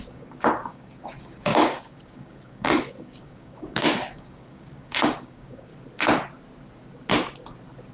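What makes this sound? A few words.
trading cards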